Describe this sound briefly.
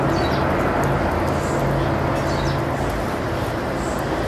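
Steady outdoor background noise with a low hum under it, and a few faint, short, high chirps scattered through it.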